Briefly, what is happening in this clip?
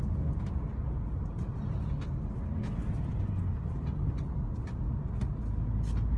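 Car's engine and tyre noise heard from inside the cabin while driving on a paved road: a steady low rumble.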